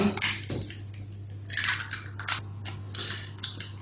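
Eggshells being cracked and broken apart by hand over a stainless steel mixing bowl: a run of short, sharp crackles in the second half.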